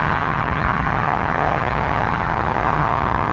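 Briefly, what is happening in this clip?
Jet airliner engines running steadily as the plane comes in to land on the runway.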